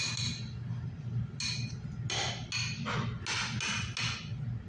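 Metal spoon clinking against a glass bowl as it stirs eggplant strips in beaten egg to coat them: about eight sharp clinks at irregular intervals, over a low steady hum.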